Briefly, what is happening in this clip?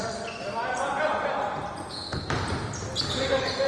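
A basketball bouncing on a hardwood court in a large, mostly empty sports hall, heard as short sharp knocks, with people talking through much of it.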